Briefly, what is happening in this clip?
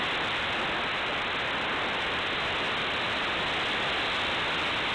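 Loud, steady rush of airflow over the microphone of a small camera strapped on top of an unpowered balsa slope glider in flight.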